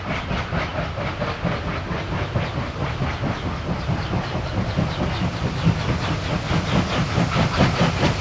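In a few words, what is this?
steam locomotive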